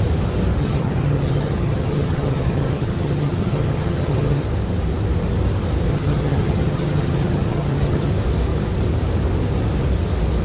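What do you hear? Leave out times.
Compressed-air hand gun hissing as it is worked along the car body.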